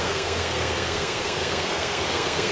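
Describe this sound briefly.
Steady, even hiss of open-air background noise, with a faint low rumble that comes and goes.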